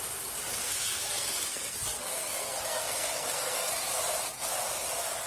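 Soft-wash spray from a 12-volt pump system hissing steadily from the nozzle onto vinyl siding, with a brief break about four and a half seconds in.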